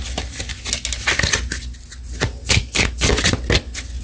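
A deck of tarot cards being shuffled by hand: a run of soft, quick card clicks and snaps, sparse at first and coming thicker in the second half.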